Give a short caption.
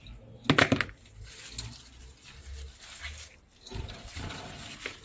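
Scissors snipping mint stems from a potted plant, with leaves rustling.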